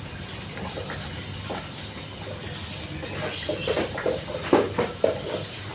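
Broom brushing and scuffing on a tiled floor, with footsteps, as a cluster of short soft strokes about halfway through, over a faint steady high whine.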